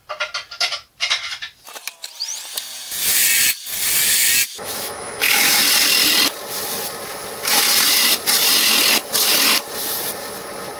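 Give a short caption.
Bowl gouge cutting green fruitwood on a spinning lathe.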